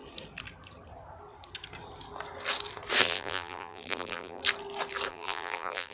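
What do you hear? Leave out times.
Close-miked eating: biting, chewing and crunching through fried rice vermicelli with bean sprouts and peanut sauce, with wet mouth clicks throughout and a few louder sharp bursts.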